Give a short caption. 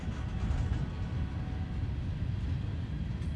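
CSX freight train's gondola cars rolling past at steady speed: a continuous low rumble of steel wheels on rail.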